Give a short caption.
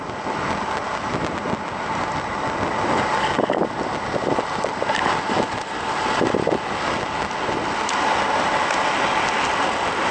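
Wind noise on the microphone while cycling.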